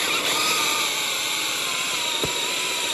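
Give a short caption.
Cordless drill boring a hole through a house wall with an extended bit.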